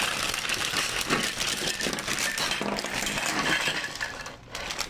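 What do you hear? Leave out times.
Plastic LEGO DUPLO bricks clattering and clicking as they are handled, with a plastic bag of pieces rustling.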